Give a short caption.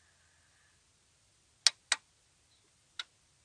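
Push-button on a First Option car stereo's faceplate clicking as it is pressed repeatedly to step through the source modes.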